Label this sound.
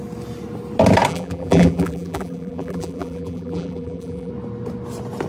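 power tools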